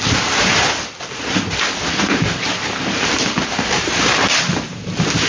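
Bubble wrap rustling and crinkling as it is pulled off a package by hand, with sharper crackles at the start and about four and a half seconds in.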